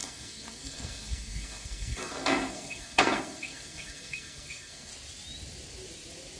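Outdoor background with two soft knocks, then a small bird chirping a quick run of about six short, high notes.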